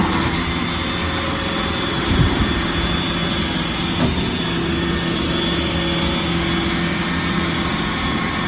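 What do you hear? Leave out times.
iRobot Roomba robot vacuum running across a laminate floor: a steady whirring hum of its motors and brushes.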